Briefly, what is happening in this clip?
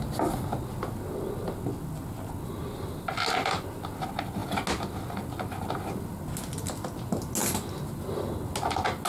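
A plastic rear wheel hugger and its bolts being handled and fitted to a motorcycle's final drive housing: scattered light clicks and rattles, coming in several short bursts.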